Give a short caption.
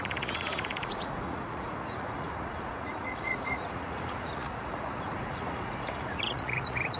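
Small birds chirping and twittering.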